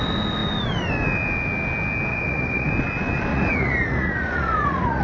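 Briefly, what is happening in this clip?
Twin electric motors of a Multiplex EasyStar RC plane converted to twin motors, whining high and steady.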